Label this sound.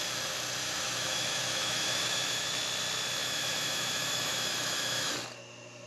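sewing machine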